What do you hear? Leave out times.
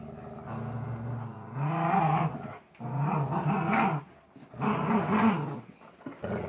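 Golden retrievers growling in play while tugging on a toy.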